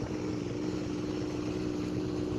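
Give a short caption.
Motorcycle engine running at a steady cruise, heard under heavy wind buffeting on the microphone.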